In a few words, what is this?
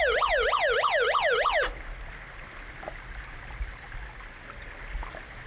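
siren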